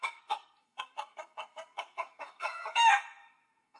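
Short, repeated bird calls, about four a second, then one longer, louder call about three seconds in.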